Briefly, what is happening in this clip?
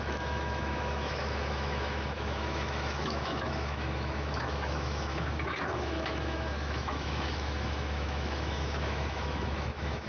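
Hitachi hydraulic excavator's diesel engine running steadily while it digs soil and roots with its bucket.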